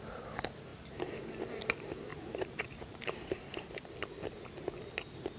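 A person chewing a mouthful of roasted wallaby liver: faint, irregular wet mouth clicks and smacks, about two or three a second.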